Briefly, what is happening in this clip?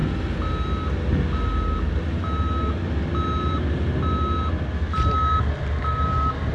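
Diesel engines of SHANTUI bulldozers and a tipping dump truck running with a steady low drone.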